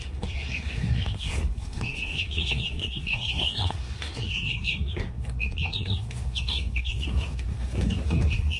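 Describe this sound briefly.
A brooder full of nearly three-week-old chicks and ducklings peeping: a near-continuous stream of short, high, falling peeps.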